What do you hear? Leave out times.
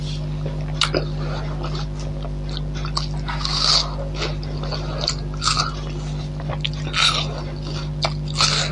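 Watermelon being bitten and chewed close to the microphone: irregular wet crunching bites and chewing clicks.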